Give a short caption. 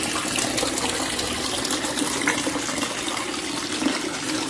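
Water pouring and splashing steadily into a garden fish pond from a pipe outlet, with a faint steady hum underneath.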